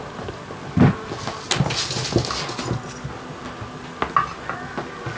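Kittens at play knocking a wicker basket about: scattered light knocks and scrapes, with one loud thump about a second in and a rustling scrape just after.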